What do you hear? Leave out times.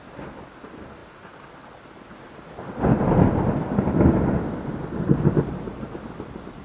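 Thunder rolling over steady falling rain.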